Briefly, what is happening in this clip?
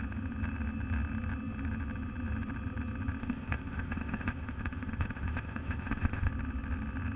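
Airbus A320's jet engines at high thrust heard from inside the cabin during the takeoff roll: a steady engine sound with constant whining tones over a heavy low rumble from the wheels on the runway, slowly growing louder as the aircraft gathers speed.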